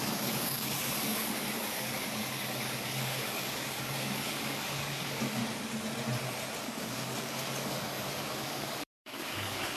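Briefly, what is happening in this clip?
Model trains running on a layout's track, a steady mechanical running noise.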